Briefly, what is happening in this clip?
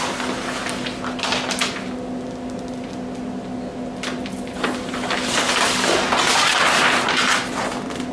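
Wrapping paper rustling and crinkling in irregular bursts as it is unrolled and pressed flat against a pegboard.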